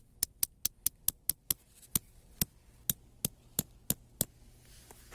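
Tent pegs being hammered into the ground: a run of sharp hammer strikes, about five a second at first, then slowing to about two a second, stopping near the end.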